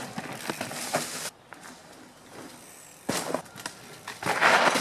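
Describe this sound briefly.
Mountain bike tyres crunching over a dirt trail as the bike passes close by, with clicks and rattles from the bike.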